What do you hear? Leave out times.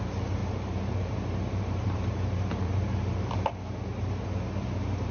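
Steady low background hum.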